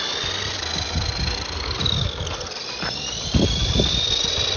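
Electric motor of a remote-control toy car whining as it drives, the pitch rising with speed, dipping about two and a half seconds in, then climbing again. A low rumble grows louder in the second half.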